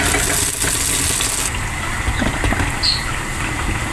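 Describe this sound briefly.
Pa thong ko dough sticks deep-frying in hot oil in a pan.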